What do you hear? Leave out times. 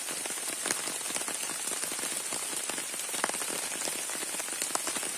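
Night insects, probably crickets, chirring steadily in a high pitch.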